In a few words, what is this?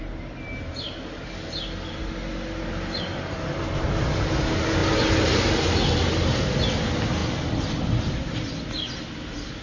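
car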